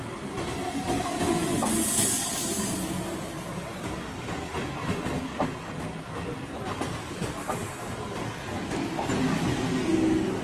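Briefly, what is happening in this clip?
Electric multiple unit suburban train passing close by.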